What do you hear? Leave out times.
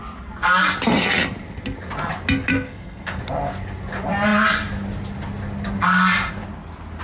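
Geese honking.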